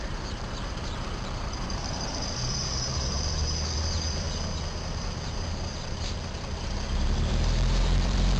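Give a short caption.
Street traffic noise.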